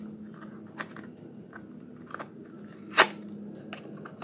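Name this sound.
sponge and soap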